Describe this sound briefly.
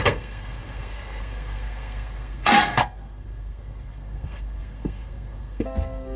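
A metal spoon and ladle clanking and scraping against a metal pot as cabbage is tossed, in a few short clatters.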